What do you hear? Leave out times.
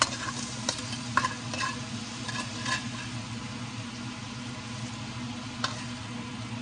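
Cubed potatoes and bell peppers sizzling in an aluminium wok as a wooden spatula stirs them.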